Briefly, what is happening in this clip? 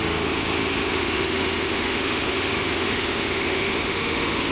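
Riding mower's small diesel engine catching after cranking and coming up to speed.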